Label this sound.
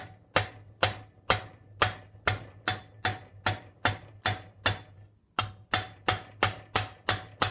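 mallet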